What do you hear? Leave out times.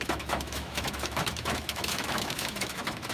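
Marble-sized hail pelting a car's roof and windshield, heard from inside the cabin as a dense, unbroken clatter of small hits.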